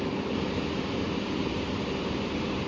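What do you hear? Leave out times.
Steady rushing noise with a constant low hum of a few held tones underneath, like a motor or fan running without change.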